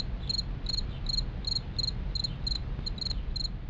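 Crickets chirping steadily, about three short chirps a second, over a low steady rumble.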